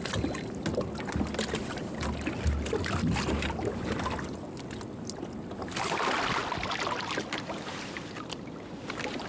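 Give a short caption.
Torqeedo Ultralight 403 electric outboard on a kayak running with a steady whine that wavers slightly in pitch.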